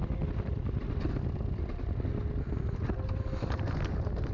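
Wind buffeting the microphone of a rider on an alpine coaster sled running fast down its tubular steel rail, with the steady rumble of the sled on the track and scattered clicks.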